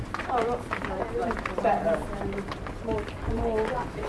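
Passers-by talking, several voices overlapping, with a few scattered sharp clicks and a low rumble underneath.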